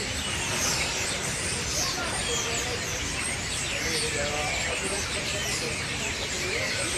Jardin Thiole, Liberation, Nice, France - Evening starlings and children
Sitting below a tree with the recorder pointing straight up at the noisy starlings. To the lef tyou can hear the children chirping and calling (and banging on the slide) and to the right you can hear the trams go by. Early in the recording is a loud bang which the starlings react to instantly.
(recorded with Zoom H4n internal mics)